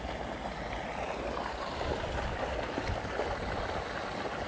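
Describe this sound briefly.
Steady rushing of water, like a pipe pouring a jet into a pond.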